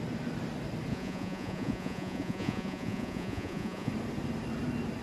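Steady running noise of a vehicle in motion: a constant rumble with a low hum, and a faint click about two and a half seconds in.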